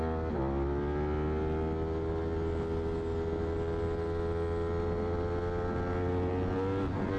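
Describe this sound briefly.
Ducati Streetfighter V4 engine running at steady cruising revs, heard from the rider's seat over wind rush. The pitch holds fairly level.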